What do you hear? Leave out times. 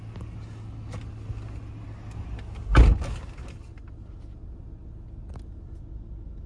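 2006 Chevy Avalanche's V8 idling steadily after a cold start.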